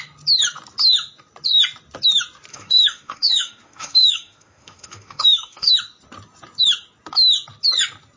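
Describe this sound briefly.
Red junglefowl chick's distress peeping.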